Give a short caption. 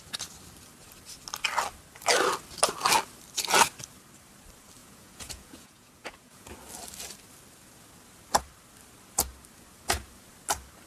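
Red glitter slime being handled with the fingertips.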